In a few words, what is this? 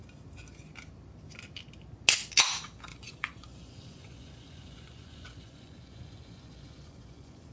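drink can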